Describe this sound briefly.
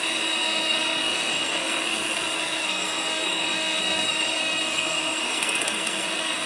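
Electric hand mixer running at a steady speed, its twin beaters whipping whole eggs and sugar in a glass bowl to a pale, thick foam for a sponge cake.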